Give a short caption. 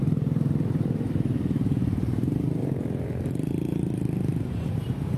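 Dense road traffic of motor scooters and motorcycles, with some cars, passing at close range, their engines running steadily.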